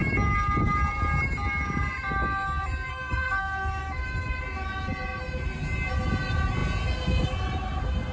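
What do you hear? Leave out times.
Two-tone siren of a Dutch emergency vehicle sounding, alternating between two pitches, over the noise of passing cars and wind.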